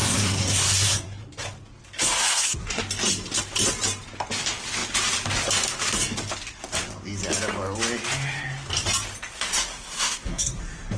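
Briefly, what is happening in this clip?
Handheld magnetic sweeper pushed and dragged over cardboard strewn with loose steel screws: a dense, steady clatter of screws clicking against each other and snapping onto the magnet, with scraping over the cardboard.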